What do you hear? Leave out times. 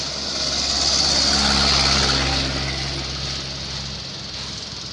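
Backpack brush cutters with four-stroke Honda GX engines running, spinning nylon line with a steady high whine, mixed with passing road traffic.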